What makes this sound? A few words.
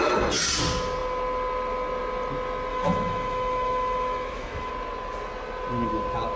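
machining center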